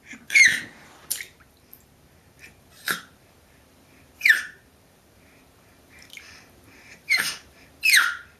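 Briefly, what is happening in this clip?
Baby splashing water in a small inflatable vinyl duck tub.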